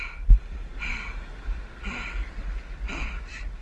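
Short, breathy gasps and grunts from a man straining to haul in a large shark on a line, over a steady low rumble of wind and water on the microphone, with a single knock about half a second in.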